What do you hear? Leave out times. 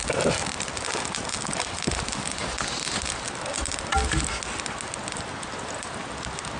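Wood campfire crackling, with a dense run of irregular small pops and snaps and one louder knock late on.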